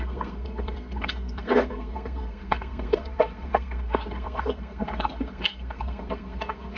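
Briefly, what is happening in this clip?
Close-up eating sounds of a person chewing and biting soft steamed stuffed buns (baozi): a dense, irregular run of wet mouth clicks and smacks.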